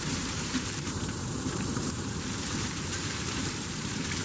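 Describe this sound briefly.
Torrential thunderstorm rain pouring down steadily, a constant hiss of heavy rain on roofs, pavement and vehicles.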